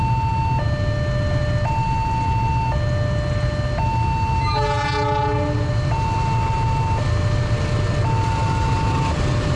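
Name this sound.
train crossing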